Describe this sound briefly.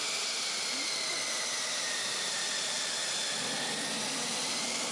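Mitsubishi F-2's General Electric F110 turbofan running loudly on the ground during an engine run-up. A steady jet rush carries a high whine that slowly falls and rises in pitch several times as the engine speed changes.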